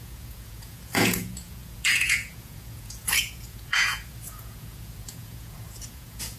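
A small plastic slime tub snapping open with one sharp click about a second in, then three shorter sticky sounds as the jelly slime is pulled out and handled.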